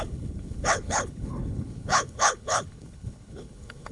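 A dog barking in short barks: two about a second in, then three in quicker succession around two to three seconds in.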